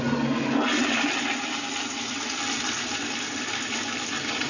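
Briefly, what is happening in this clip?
A few sharp knocks as the toilet seat is put down.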